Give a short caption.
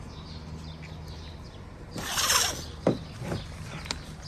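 A low steady hum, likely a vehicle engine running.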